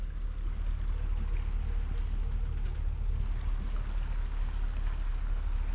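Pickup truck engine rumbling steadily while the truck creeps forward at walking pace, with road and air noise on the microphone.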